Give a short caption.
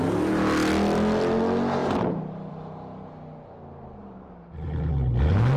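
Supercharged 6.2-litre V8 of a Ram 1500 TRX running through an aFe Vulcan muffler-less X/H-pipe cat-back exhaust. It first holds a steady drone heard inside the cab at cruise.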